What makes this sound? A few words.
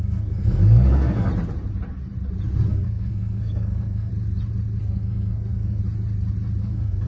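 car engine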